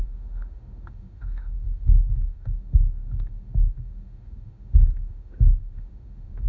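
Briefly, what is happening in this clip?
A spatula stirring thick hot-process soap paste in a crock pot, with irregular soft thuds and scraping as it is dragged through the batter and knocks the pot, while cocoa butter and shea butter are mixed in to melt.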